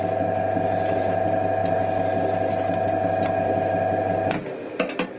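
Metal lathe running with a steady whine while a hand file deburrs the end of a spinning steel tube. About four seconds in, the whine stops, followed by a few short clicks.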